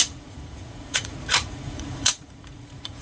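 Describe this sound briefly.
AR-15 upper and lower receivers being fitted back together by hand: four sharp metal clicks.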